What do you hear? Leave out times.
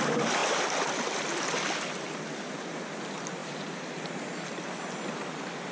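Sea kayak paddling on choppy salt water: water lapping and splashing against the hull and paddle, with wind on the microphone.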